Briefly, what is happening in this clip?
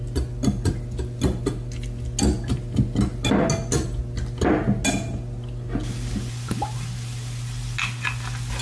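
Tuna and eggs being stirred in a bowl, the utensil clinking rapidly against it.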